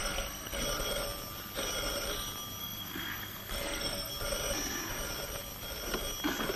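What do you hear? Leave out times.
Rotary desk telephone ringing steadily.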